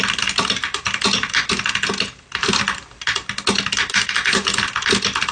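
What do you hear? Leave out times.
Fast, continuous typing on a Skyloong SK61 compact mechanical keyboard with red switches.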